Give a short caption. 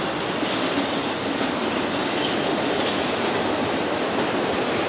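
Union Pacific double-stack intermodal train's loaded container well cars rolling past: a steady, loud noise of steel wheels running on the rails.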